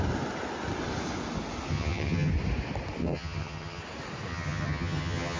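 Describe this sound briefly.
Surf breaking and washing on a sandy beach, a steady rushing, with wind buffeting the microphone in gusts.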